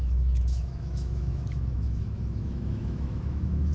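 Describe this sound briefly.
Steady low rumble, loud throughout, with a few faint clicks over it.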